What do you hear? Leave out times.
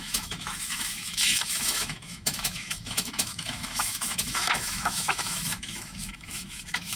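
A plastic CD jewel case and its paper booklet being handled: paper rustling and sliding as pages are turned, with scattered sharp clicks and taps of the plastic case.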